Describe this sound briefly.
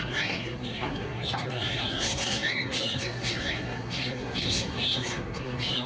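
Caged cockatiels chirping and squawking in many short, quick calls, thick for the first two-thirds and thinning out after, over a steady low hum.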